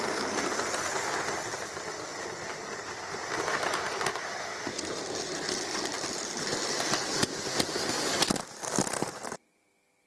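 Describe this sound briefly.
Hornby OO-gauge model trains running on the track: a steady rattle of small wheels over the rails and points with the hum of the electric motors.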